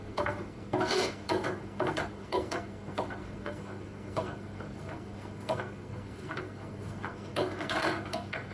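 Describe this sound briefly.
Steel tap wrench and Timesert installation tool clicking and clinking as they are turned back out of a freshly expanded thread insert in a brake caliper and lifted off, with a few louder clanks, over a faint steady hum.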